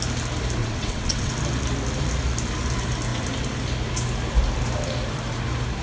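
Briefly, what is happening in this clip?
Thin stream of water trickling from a tap into a laundry sink and onto a sweatshirt-fleece cloth-diaper insert held under it, with scattered small drips and ticks.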